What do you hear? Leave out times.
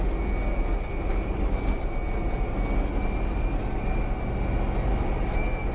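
Caterpillar D11 bulldozer working an earth bank, heard from inside its cab: the diesel engine runs steadily and the tracks clatter, with a thin high whine over it.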